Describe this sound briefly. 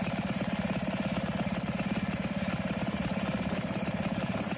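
Two-stroke Lister 'Little Lister Light' stationary engine running steadily on its first run, a fast, even firing beat.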